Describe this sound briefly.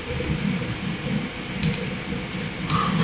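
A few faint computer mouse clicks scattered over near silence.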